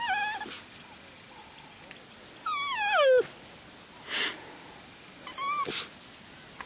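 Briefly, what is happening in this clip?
Small puppy whining at a crab in front of it: a series of high, drawn-out whines with pauses between, some falling in pitch and some wavering.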